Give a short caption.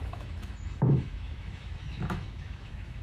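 Small clicks and taps of hands handling acrylic nest parts and small metal bolts and nuts.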